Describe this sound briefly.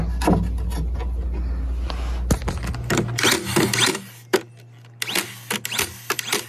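Cedar boards being handled and knocked into place.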